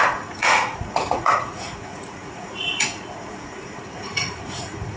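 A spoon knocking and scraping against a metal pan while stirring chicken into a thick masala: about four sharp clinks in the first second and a half, one more about three seconds in, and a few faint taps near the end.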